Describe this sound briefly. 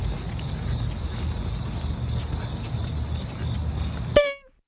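Crickets chirping steadily over a low outdoor rumble.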